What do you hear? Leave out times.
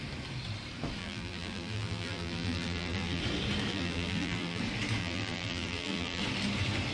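Bachmann HO-scale John Bull model train running on its track: a steady whirring hiss from the small electric motor and the wheels on the rails.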